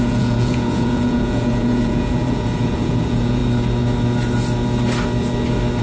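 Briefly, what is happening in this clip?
Steady low electrical hum.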